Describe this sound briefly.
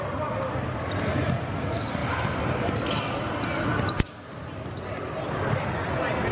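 Crowded gym din: children's voices and chatter echoing in a large hall, with scattered sharp knocks like ball bounces.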